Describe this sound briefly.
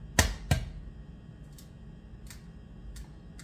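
Eggshells knocking and clicking against a stoneware mixing bowl as eggs are cracked and separated, yolks from whites.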